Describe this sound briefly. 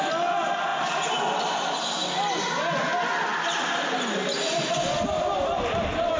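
Basketball game sound in a large, echoing gym: a ball bouncing on the court amid players' indistinct calls.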